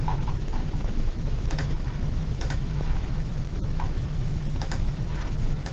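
Computer mouse clicking: a handful of short, sharp clicks spaced irregularly about a second apart, over a steady low hum.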